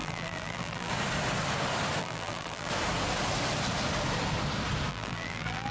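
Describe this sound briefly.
Two fire engines passing with sirens sounding.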